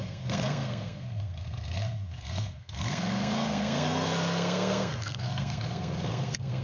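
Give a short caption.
Loud carbureted 383 stroker small-block Chevy V8 in a mud truck, revving under heavy load while towing a loaded gooseneck trailer.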